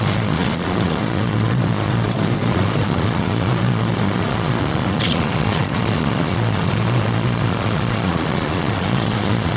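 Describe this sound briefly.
Outdoor ambience.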